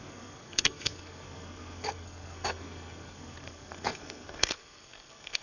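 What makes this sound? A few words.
clicks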